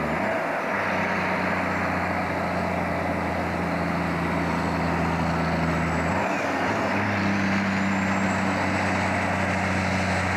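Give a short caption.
Diesel engine of a loaded logging truck running under steady load along the road.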